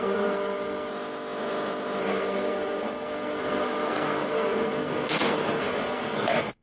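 Steady background hum, with a metal spoon stirring water in an aluminium pot and knocking sharply against the pot twice, a second apart, near the end. The sound then cuts out briefly.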